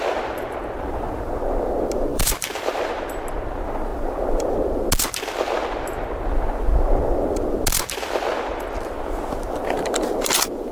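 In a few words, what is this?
rifle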